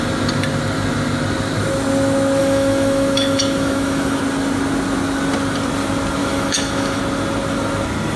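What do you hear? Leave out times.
Hydraulic silicone embossing press humming steadily.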